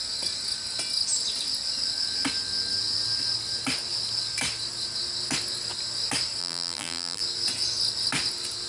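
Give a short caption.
Insects chirring in a steady high-pitched drone.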